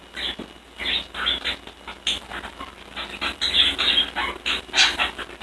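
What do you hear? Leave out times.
Two pet budgerigars (parakeets) chattering in short, irregular chirps.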